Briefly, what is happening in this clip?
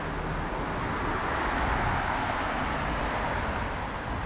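Road traffic passing below on a multi-lane road.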